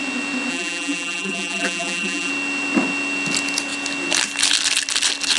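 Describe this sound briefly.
Foil trading-card pack crinkling and tearing open by hand.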